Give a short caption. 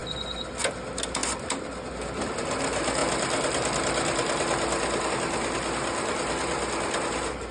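Barudan multi-needle embroidery machine stitching a logo into a hooped garment: steady running needle chatter, with a few sharp clicks now and then.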